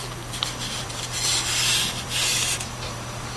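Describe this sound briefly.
Charcoal stick scratching and rubbing across drawing paper in many short, irregular strokes, over a steady low hum.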